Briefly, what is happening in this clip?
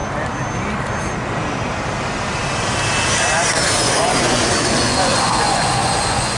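Electric ducted fans of a Freewing F-22 RC jet on 8S power flying past.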